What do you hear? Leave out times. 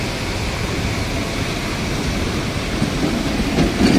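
Muddy floodwater rushing steadily over a submerged river crossing.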